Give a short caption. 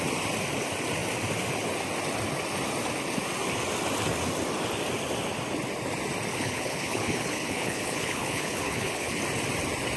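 Shallow creek running over a stony bed: a steady rushing and gurgling of water.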